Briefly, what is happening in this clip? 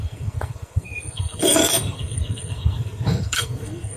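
Hammer blows on metal as a part is driven into a Kamco power tiller's gearbox housing.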